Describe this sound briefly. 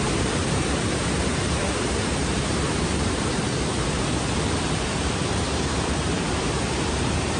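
The Rhine Falls, a broad, high-volume river waterfall, heard close up: a loud, steady rush of plunging water with deep rumble and hiss together.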